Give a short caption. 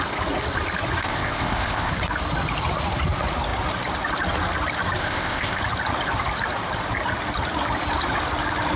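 Shallow creek trickling over rocks, faint.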